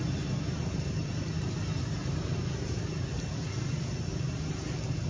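A steady low rumble with a hiss above it, unchanging throughout.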